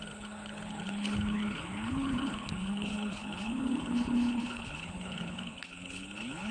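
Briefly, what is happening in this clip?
A herd of cattle mooing, several animals calling over one another in low, drawn-out calls.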